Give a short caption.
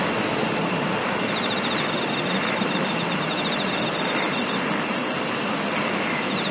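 Field insects singing in chorus: steady high-pitched drones.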